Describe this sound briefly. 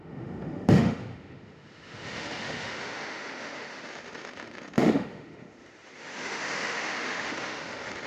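Aerial firework shells bursting.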